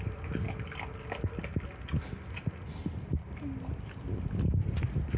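A dog eating raw food from a stainless steel bowl: irregular chewing and gulping, with short knocks as food and muzzle hit the metal bowl, busiest near the end.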